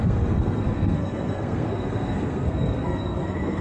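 Steady city street background noise: a low, even rumble of distant traffic with no single sound standing out.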